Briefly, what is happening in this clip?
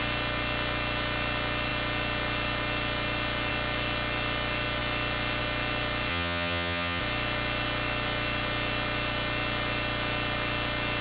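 Steady electrical mains hum and buzz, unchanging throughout, from the EIKI SNT-0 sound projector's audio output playing a film with no sound track.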